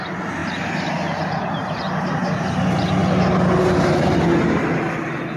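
A car driving past, its engine and tyre noise swelling to a peak about three and a half seconds in and then fading away.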